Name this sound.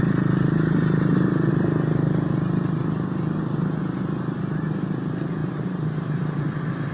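traffic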